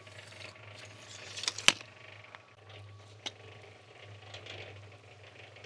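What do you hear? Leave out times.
Light clatter and knocking as a man climbs up onto a tarp-covered air compressor.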